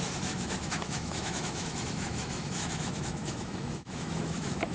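Pastel stick rubbing and scratching across paper in quick repeated strokes as colour is laid into the sky. It breaks off for an instant about three and a half seconds in.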